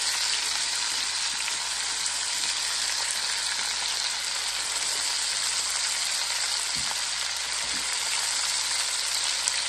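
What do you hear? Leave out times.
Onions, celery, carrots and garlic sizzling steadily in a hot red enameled Dutch oven, an even high hiss.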